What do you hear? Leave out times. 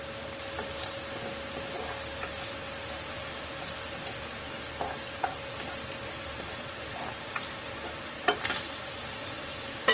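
Ground beef and garlic sizzling in oil in a ceramic-coated frying pan while a plastic spatula stirs and scrapes through them.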